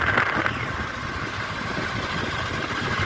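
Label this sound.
car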